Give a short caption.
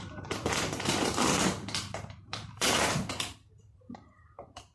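A plastic sweet packet crinkling and rustling as it is pulled open by hand.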